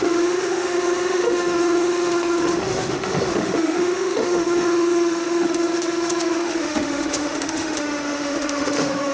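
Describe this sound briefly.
A motor whining steadily under load while the heavy truck cab is lifted and tipped on the trailer, the pitch wavering a little.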